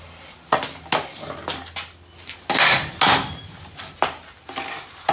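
Aluminium stunt scooter clattering on concrete during a whip trick: sharp metal knocks of the deck and wheels hitting the ground, loudest in two knocks close together about two and a half seconds in, with lighter knocks around them.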